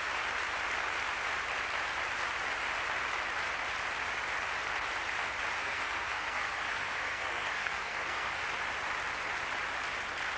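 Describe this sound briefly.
Audience applauding.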